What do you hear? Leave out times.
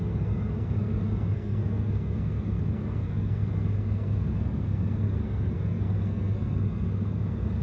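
Steady cabin noise of an Embraer 175 on approach: the low drone of its General Electric CF34 turbofan engines and airflow past the fuselage, heard from a window seat over the wing.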